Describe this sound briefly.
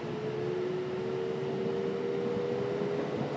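Kintetsu 5800 series train's Mitsubishi GTO-VVVF inverter and traction motors under power, heard from inside the car: several whining tones rising slowly in pitch as the train gathers speed, over steady rail running noise and the hum of the car's air conditioning.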